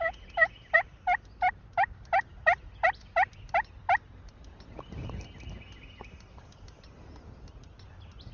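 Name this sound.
turkey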